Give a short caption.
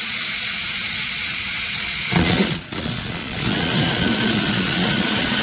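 Power drill spinning a 2-inch hole saw through the sheet-metal top of an old refrigerator: a steady, loud whir with the grinding of the saw cutting.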